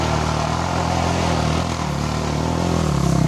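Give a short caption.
Off-road dirt bike engine running close by, its revs rising and falling again and again as the throttle is opened and closed.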